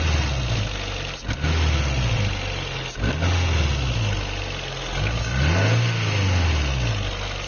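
2002 Renault Clio 2 petrol engine running stationary and revved up and down several times, which the owner says sounds the same hot or cold and feels choked; the mechanic puts the sound down to poor-quality petrol.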